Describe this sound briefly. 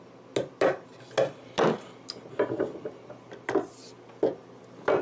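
Arbor press with a fret caul seating fret wire into a guitar fingerboard.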